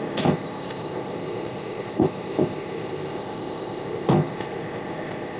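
Four short sharp clicks of a small metal tool and screw knocking against a rifle's pistol grip and lower receiver as the grip screw is worked in, the loudest about four seconds in, over a steady background hum.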